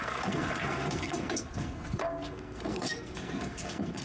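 Knocks, clunks and rattles of a 2017 Kawasaki KX450 dirt bike, engine off, being pushed and lifted into a pickup truck's bed, with several sharp clunks along the way.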